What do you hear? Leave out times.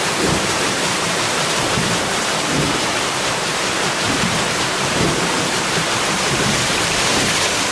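Water splashing off a wooden water wheel and rushing down its wooden flume: a steady rushing hiss with irregular splashes.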